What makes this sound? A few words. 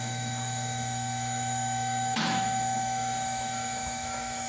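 electric hum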